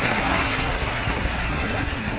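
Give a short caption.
Wind rushing over the microphone of a camera carried on a moving mountain bike, a continuous loud rumbling noise.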